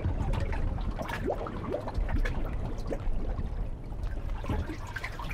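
Harbor water lapping among breakwater rocks, making irregular small bloops and drips, like bubbles popping in the gaps, over a faint low rumble.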